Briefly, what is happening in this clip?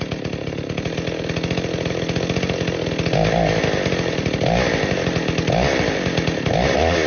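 Ported Dolmar 116si two-stroke chainsaw on a 25-inch bar, cutting through a large log at full throttle.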